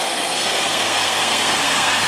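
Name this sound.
combine harvester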